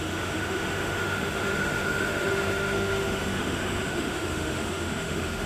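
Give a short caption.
Motorcycle engine running steadily while riding, with wind hiss on the microphone.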